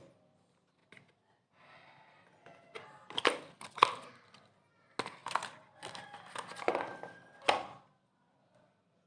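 A cardboard smartphone box and its packaging being handled: rustling and crinkling with sharp clicks and taps as the box and inner tray are pulled apart and the phone lifted out, loudest about four seconds in and stopping near the end.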